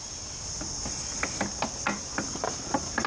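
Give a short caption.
Irregular light clicks and knocks as a new starter motor is wiggled and pushed side to side to seat it in its bore in a Kawasaki Bayou 220 engine case.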